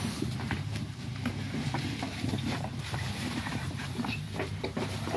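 Footsteps and rustling between apple-tree rows: scattered light steps and clicks over a faint, steady low hum.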